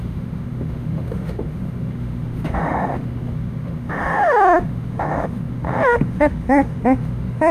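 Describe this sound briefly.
Three-week-old puppies whimpering and squeaking in short high cries.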